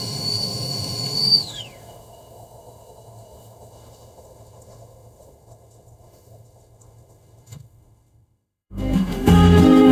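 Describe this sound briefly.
Stainless stovetop whistling kettle on a small camping gas stove coming to the boil.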